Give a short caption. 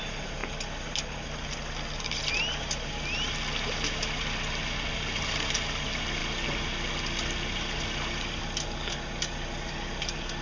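Boat engine running steadily under way, a low even hum over the rush of water along the hull, with a few light knocks.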